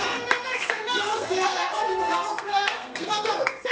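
Scattered, irregular hand claps over loud voices.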